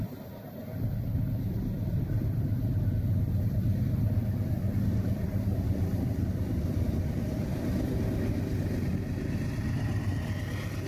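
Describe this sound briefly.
Lead units of a heavy freight train, GE diesel-electric locomotives, approaching and passing beneath.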